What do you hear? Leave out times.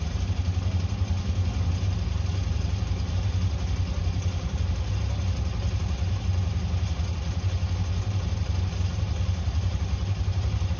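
ATV engine running steadily: a constant, loud low rumble with no change in speed.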